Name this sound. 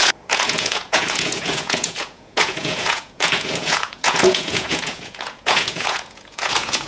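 plastic packaging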